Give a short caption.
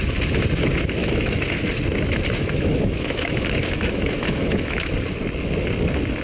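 Wind buffeting the microphone over the rattle of a mountain bike riding fast down a dirt singletrack, with a few sharp knocks from the bike over bumps.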